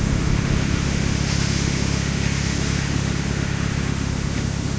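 Vintage Fordson Major tractor engine running steadily at a low, even speed, with no revving.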